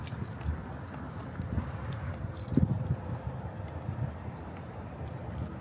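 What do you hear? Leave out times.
Light metallic jingling and clinking from a walking dog's leash hardware, coming and going, over a low background rumble.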